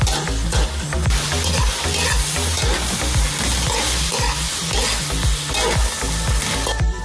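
Metal spatula scraping and knocking against a wok about twice a second while chop suey ingredients sizzle in hot oil. The sizzle grows louder about a second in, then cuts off shortly before the end.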